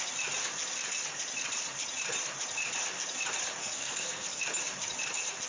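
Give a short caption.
High-speed paper cup making machine running: a steady, fast mechanical clatter of many small clicks from its rotary cup-forming turret, with a regular ticking beat.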